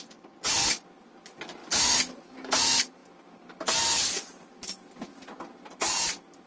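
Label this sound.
cordless drill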